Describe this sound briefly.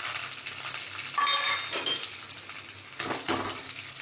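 Dried red chillies and curry leaves sizzling in hot oil in a small steel kadai, the tempering (thalippu) for a greens curry. The sizzle is loudest as they hit the oil and slowly dies down.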